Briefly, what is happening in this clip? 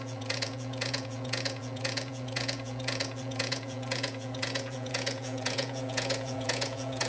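Homemade camstopper hit-and-miss model engine being turned over by a belt-driven electric motor, unlatched so the cam keeps turning.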